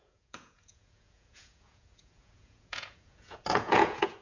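Screwdrivers clicking and knocking against a hard plastic tool case as they are handled in their holders: a single faint tick early, then a short cluster of clicks about three to four seconds in.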